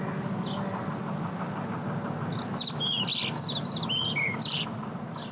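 Birds chirping, a quick cluster of short downward-sweeping chirps about two and a half seconds in, over a steady low rumble of outdoor ambience. The sound fades out at the end.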